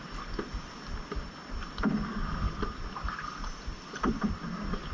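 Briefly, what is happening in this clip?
Canoe being paddled.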